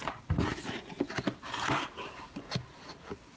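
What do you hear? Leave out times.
Cardboard packaging and a cable handled with gloved hands.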